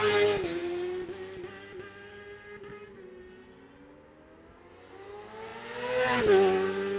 Jacksons Ln, Scarborough, UK - Gold Cup 2020 ...
Gold Cup 2020 ... 600 odd Qualifying ... Memorial Out ... dpas bag MixPre3 ...